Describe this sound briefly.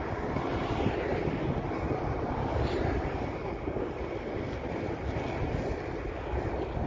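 Wind buffeting the phone's microphone over the rumble of inline skate wheels rolling on asphalt.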